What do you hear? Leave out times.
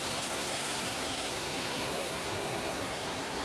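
Steady rush of a swollen creek's flowing water.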